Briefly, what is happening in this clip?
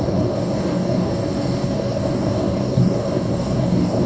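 2009 NABI 40-SFW transit bus heard from on board, its Caterpillar C13 ACERT diesel engine running.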